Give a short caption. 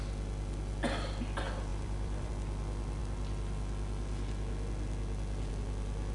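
Steady electrical hum with a thin high whine from the assembly's live audio feed while nobody is at the microphone.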